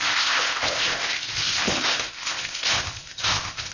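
Wrapped candies and lollipops in plastic wrappers crinkling as a hand rummages through a basket of them, in irregular rustles that thin out near the end.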